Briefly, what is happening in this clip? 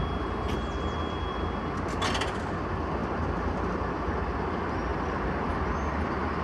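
Steady street traffic noise from nearby vehicles.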